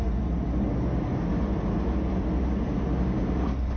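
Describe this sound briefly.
Fishing boat's engine running with a steady low drone.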